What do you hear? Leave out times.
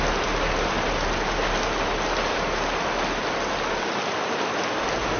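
Steady rain ambience, a dense even hiss of falling rain with faint, scattered drop ticks.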